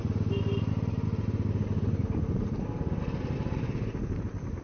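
Motorcycle engine running while riding, a steady rapid beat of firing pulses, easing off a little near the end.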